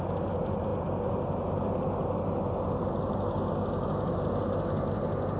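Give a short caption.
Tractor-driven wheat thresher running steadily under load as sheaves of wheat are fed into it: the tractor engine and the threshing drum make a loud, continuous machine noise with a low hum.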